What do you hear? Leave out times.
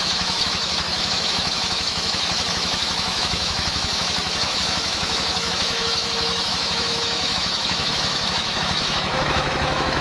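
Stationary single-cylinder diesel engine running a homemade belt-driven circular saw.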